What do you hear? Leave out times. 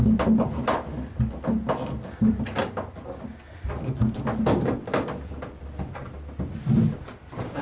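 Hand screwdriver driving screws back into the lint trap cover in the door opening of an Electrolux dryer: irregular clicks and small knocks, with handling and scraping between them.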